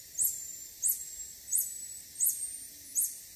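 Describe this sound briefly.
Tarsiers calling.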